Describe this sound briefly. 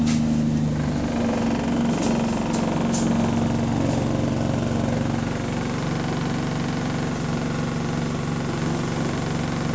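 Diesel engine of an Alexander Dennis Enviro200 single-deck bus, heard from inside the saloon.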